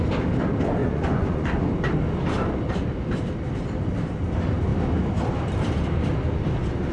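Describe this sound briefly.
Container freight train's loaded wagons rolling steadily past close by: a continuous rumble of wheels on rail, with scattered clicks as the wheels cross rail joints.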